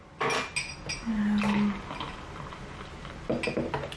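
Small clicks and knocks as the plastic screw cap is twisted off a paper carton of oat drink, with light clinks of a metal spoon against a glass. A short low hum comes about one and a half seconds in.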